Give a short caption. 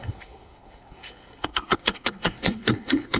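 A hammer driving a beeswaxed oak dowel through a mortise and tenon joint in an oak post.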